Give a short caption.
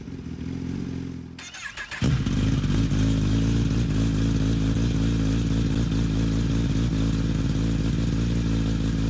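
Kawasaki Ninja ZX-10R's inline-four idling through an aftermarket exhaust.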